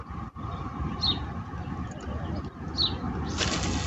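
A small bird gives two short, high, falling chirps about two seconds apart over a low steady rumble. A short rushing hiss comes near the end.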